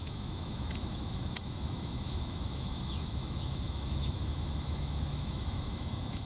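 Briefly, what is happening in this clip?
Steady high chorus of field insects over a low wind rumble on the microphone, with a few sharp clicks.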